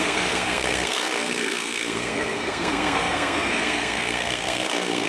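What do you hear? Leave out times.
A car engine and a motorcycle engine running hard as they circle the wooden wall of a well-of-death drum. It is a loud, continuous engine din whose pitch rises and falls as the riders work the throttle.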